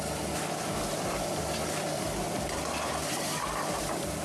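Creamy butter chicken gravy sizzling and bubbling in a pan on a gas flame while a steel ladle stirs it, with a few faint scrapes of the ladle. A steady low hum runs under it.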